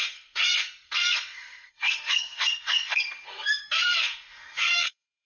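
White cockatoo giving a series of harsh squawks: three separate calls, then a quick run of short notes, then two more calls.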